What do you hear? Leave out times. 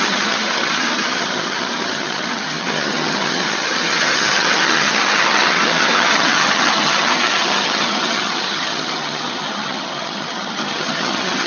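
Model trains running on metal track.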